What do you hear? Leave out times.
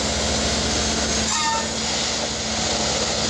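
Railway track tamping machine working.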